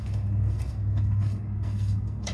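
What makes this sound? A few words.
hammer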